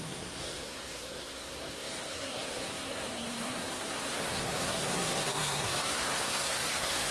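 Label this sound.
off-road vehicle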